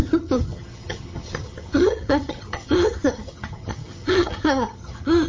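People laughing at a table: short, repeated bursts of chuckling and giggling. There is a low thump about half a second in.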